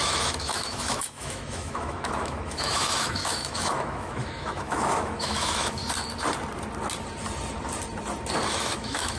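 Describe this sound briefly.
SurSpider cordless rebar tying tool tying one rebar crossing after another.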